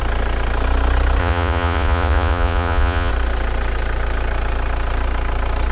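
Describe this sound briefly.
1987 VW camper's turbodiesel engine idling unevenly, its revs hunting.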